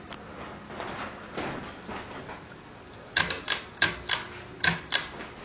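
Hunter ceiling fan running with a low, steady motor hum; a little past halfway come six sharp clicks in three quick pairs, the fan's pull-chain switch being pulled and released three times.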